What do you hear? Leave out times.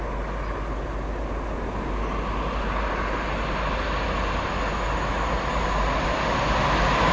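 London Midland Class 350 Desiro electric multiple unit approaching.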